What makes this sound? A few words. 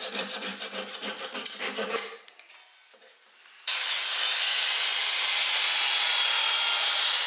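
power tools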